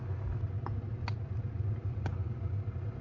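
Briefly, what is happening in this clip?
Gas stove burner under a pot of doenjang jjigae at a rolling boil: a steady low rumble with a few sharp pops and clicks.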